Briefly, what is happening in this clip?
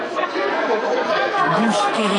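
Several voices talking over one another in unintelligible chatter.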